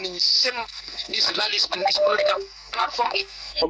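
A man speaking in French, with a steady high-pitched hiss running under the voice.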